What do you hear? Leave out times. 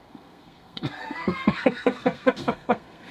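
A person laughing in a run of about eight short bursts, after a quiet stretch with a brief hiss.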